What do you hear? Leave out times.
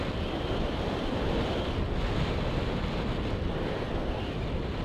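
Airflow buffeting the microphone of a camera carried on a paraglider in flight.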